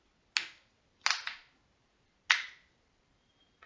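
Sharp clicks from computer controls being pressed: three clear ones a little under a second apart, the middle one a quick double, and a fainter click near the end.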